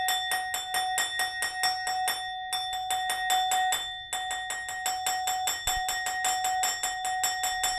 Sound effects > Other
Glass applause 20
applause, cling, clinging, FR-AV2, glass, individual, indoor, NT5, person, Rode, single, solo-crowd, stemware, Tascam, wine-glass, XY